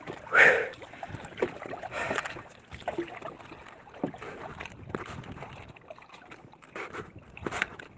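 Wooden hand paddle splashing through the water beside a small outrigger canoe, in several uneven strokes, the loudest about half a second in.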